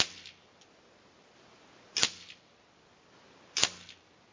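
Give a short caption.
Shots from a .25-caliber Benjamin Marauder PCP air rifle, heard from beside the target at 50 yards as pellets strike the paper and backstop.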